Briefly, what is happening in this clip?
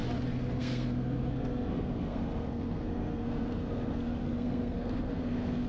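Volvo B9TL bus's six-cylinder diesel engine running hard under way, heard from inside the passenger saloon, with its cooling fan on and a steady whine throughout.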